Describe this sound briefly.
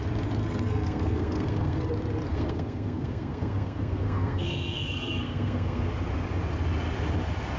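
Heritage tram SSB 24 running along street track, heard from on board: a steady low rumble of its motors and wheels on the rails.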